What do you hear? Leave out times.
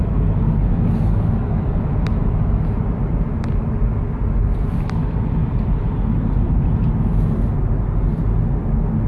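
Road noise of a moving car heard from inside the cabin: a steady low rumble of tyres and engine, with a few faint clicks.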